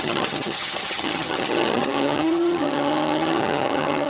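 Drag-racing cars, among them a Chevrolet Chevy, accelerating hard down the strip. The engine pitch climbs and drops back at each gear change, three or four steps. The first two seconds also hold a burst of sharp crackles.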